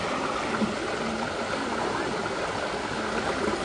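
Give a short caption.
Shallow stream running steadily over sand and rocks, a strong, even rush of water, mixed with the splashing of children wading and playing in it.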